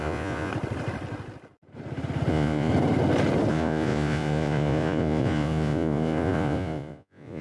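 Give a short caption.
Motorcycle engine running steadily while riding along.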